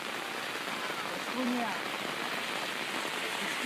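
Steady rain pattering on an open umbrella held just by the microphone.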